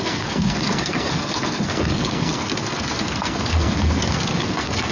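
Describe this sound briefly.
Hail and rain falling hard on the sea and the boat's metal deck: a dense hiss full of small ticking impacts. Gusts of wind hit the microphone now and then.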